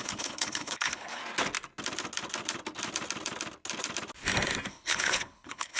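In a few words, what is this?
typewriter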